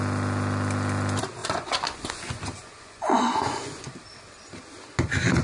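Washing-machine drain pump motor running with a steady hum, cut off about one and a half seconds in. After cleaning inside, it now starts on every switch-on instead of sticking. Handling clicks and knocks follow as the pump is picked up.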